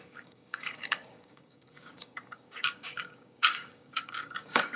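Plastic parts of an Anker dashboard and windshield phone mount handled and clicked together: scattered small clicks and rattles, the sharpest about three and a half seconds in.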